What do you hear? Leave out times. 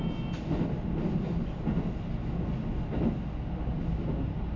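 Electric train running along the line, heard from inside the train: a steady low rumble with irregular clacks of the wheels over rail joints.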